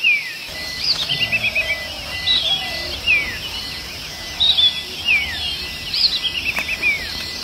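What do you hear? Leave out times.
Wild birds chirping and calling in quick, repeated short notes, over a steady low background noise.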